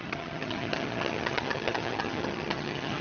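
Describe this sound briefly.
Swimmers splashing in front crawl in an indoor pool: an irregular patter of sharp splashes from arm strokes and kicks over a steady wash of churned water.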